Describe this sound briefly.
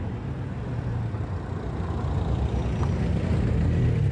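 Road traffic on a city street: cars passing with a low rumble of engines and tyres.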